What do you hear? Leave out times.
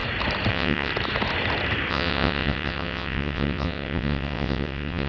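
Fish frying in hot oil in a pot, sizzling and crackling steadily.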